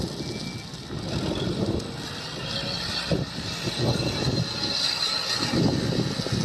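Wheel loader's diesel engine working hard in uneven surges as it lifts a bucket of gravel toward a tipper truck, with a faint whine that rises and falls.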